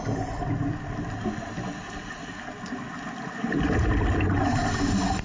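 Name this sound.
scuba bubbles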